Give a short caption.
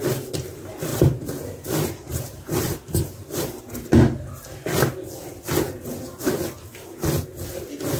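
Brioche yeast dough being kneaded by hand on a hard tiled counter.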